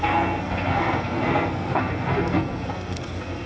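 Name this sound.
construction machinery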